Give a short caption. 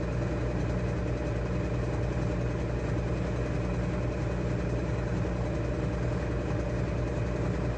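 Top-loading washing machine with a central agitator running mid-cycle: a steady mechanical hum with vibration that does not change.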